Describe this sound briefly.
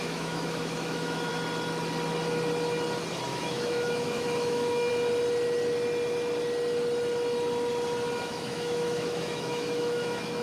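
Loud, steady machinery noise from a running ship's auxiliary boiler unit, including its forced-draft fan and electric fan motor, with a constant tone running through it.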